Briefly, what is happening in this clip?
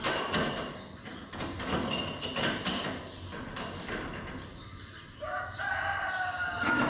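Farm sounds: a run of knocks and metallic clanks.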